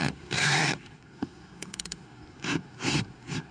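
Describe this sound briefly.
Cordless drill driving a screw through a metal strut channel into an RV roof, in short bursts of motor whine that speed up and slow down.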